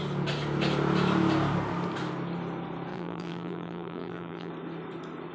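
A motor vehicle passing on the road, its engine hum swelling to a peak a second or two in and then fading away, with a few light clicks of spoons against bowls.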